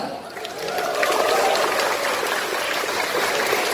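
Audience applauding: an even clapping patter that starts about a second in and keeps going without a break.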